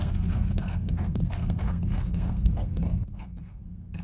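Frank's RedHot sauce poured from the bottle onto Goldfish crackers in a bowl: a run of small, quick wet clicks and crackles as the sauce lands on the crackers, over a low hum that drops away about three seconds in.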